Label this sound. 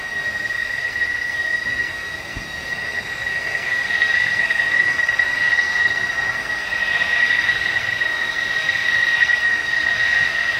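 jet engine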